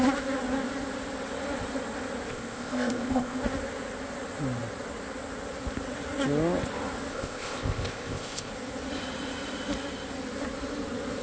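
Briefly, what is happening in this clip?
Korean native honeybees (Asian honeybees) buzzing in numbers around a wooden box hive: a steady drone, with single bees flying close past now and then in a brief rising-and-falling buzz. The colony is agitated and stinging after its hive was worked.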